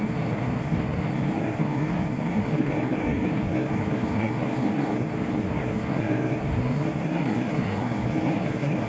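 Steady machinery rumble and hum from a running continuous colour coating line, with coated steel strip moving over its rollers. It cuts off suddenly near the end.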